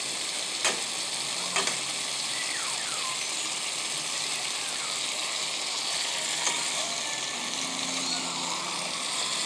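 Chicken pieces sizzling steadily as they fry in caramelized sugar and oil in an aluminum pan, browning for a stew. A few sharp clicks come from the metal spoon knocking the pan as the pieces are stirred.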